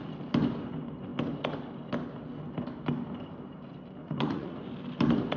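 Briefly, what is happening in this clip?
Many fireworks going off across a city at once: a dense, unbroken barrage of overlapping bangs and pops, near and far.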